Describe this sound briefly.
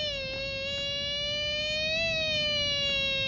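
Traditional Chinese opera-style singing by a high voice: a short sliding phrase that falls away.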